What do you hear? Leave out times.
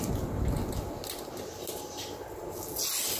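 White athletic tape being pulled off the roll and wrapped around an ankle, with soft rustling of tape and hands and a few short, sharp peeling rips as tape comes off the roll.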